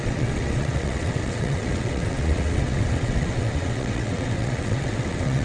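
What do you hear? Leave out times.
A moving car's steady low engine and road rumble, heard from inside the car.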